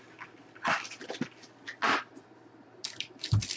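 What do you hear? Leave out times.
Foil trading-card pack wrappers crinkling and tearing as the packs are handled and ripped open, in many short, irregular crackles.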